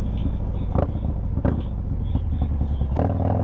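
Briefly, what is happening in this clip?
Harley-Davidson Low Rider S V-twin engine heard from the rider's seat, running steadily at low speed.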